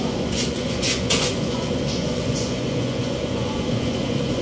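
A haircut at the barber's chair: a steady low electric hum with a few short, crisp snips.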